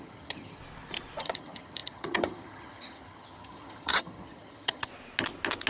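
Hand tools clicking and tapping while the failed starter is unbolted from the truck: scattered single metallic clicks, then a fast run of ratchet-wrench clicks about five and a half seconds in.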